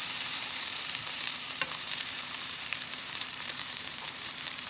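Batter-coated zucchini slices sizzling steadily in hot oil in a frying pan, with a few faint clicks of a spoon as the slices are turned over.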